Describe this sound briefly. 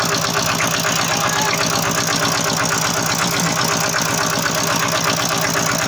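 Single-cylinder diesel engine of a two-wheel walking tractor running steadily, with an even beat.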